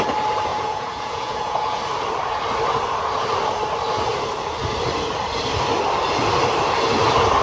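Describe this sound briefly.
ICF passenger coaches of an express train running through a station at speed: a steady rumble of wheels on rail, with clacks over the rail joints.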